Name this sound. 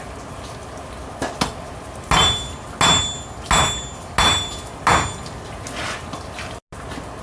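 hammer on anvil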